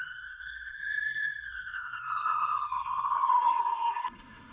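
A single siren tone that rises for about a second and a half, then winds slowly down in pitch and cuts off abruptly about four seconds in.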